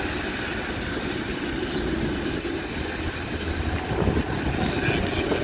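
Steady outdoor background noise: a low rumble with a light hiss over it and no distinct events.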